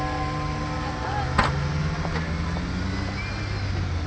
Cité de Westminster, Grand Londres, Royaume-Uni - BINAURAL Big Ben!
BINAURAL RECORDING (have to listen with headphones!!)
Big Ben "ringing"